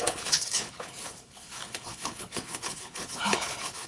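Fillet knife scraping in short back-and-forth strokes as it is pushed and pulled between a red snapper fillet and its skin on a plastic cutting board.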